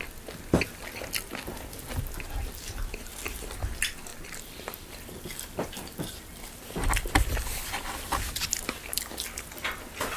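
Close-up biting and chewing of fried chicken, with irregular crunches and small clicks.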